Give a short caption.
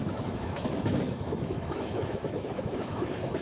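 Express train with LHB passenger coaches running at speed, heard at an open coach door: wheels clattering over the rails and wind rushing past.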